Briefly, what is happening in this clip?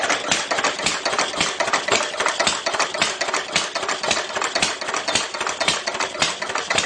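Clunky old engine idling, with a fast, even clatter of mechanical ticks and knocks that holds steady throughout.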